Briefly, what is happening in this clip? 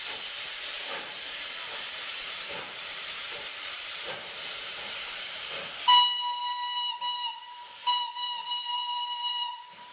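FS Class 625 steam locomotive moving off slowly.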